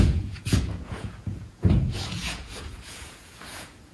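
Soft footsteps on a stage floor, then a cane-seated tubular steel chair being moved and sat on: a few faint thumps, then a quieter rustle as the man settles.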